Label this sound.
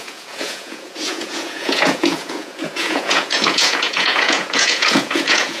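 books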